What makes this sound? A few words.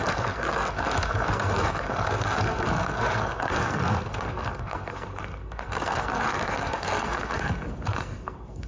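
plastic cup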